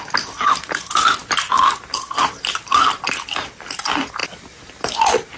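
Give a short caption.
Close-miked chewing of wet clay chalk paste: quick, irregular wet mouth clicks and smacks.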